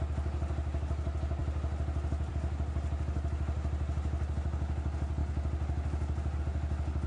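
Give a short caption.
Engine-driven portable rice milling machine running steadily under load, hulling and polishing rice, with a strong low engine hum and a faint clatter of grain.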